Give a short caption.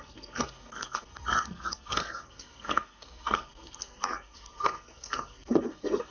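Close-up crunching and chewing of chalk: pieces bitten off and chewed.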